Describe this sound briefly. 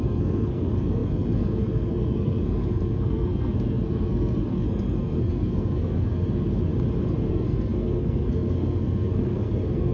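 Steady cabin noise inside a Boeing 717-200 in flight: a low rumble of airflow and its rear-mounted Rolls-Royce BR715 turbofan engines, with a faint steady hum.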